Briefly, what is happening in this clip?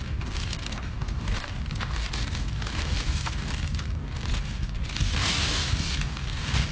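Wind rumbling on the microphone.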